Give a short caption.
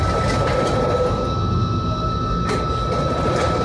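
Steady low rumble of an idling truck engine with a constant high-pitched whine over it, and a few scattered knocks and clanks.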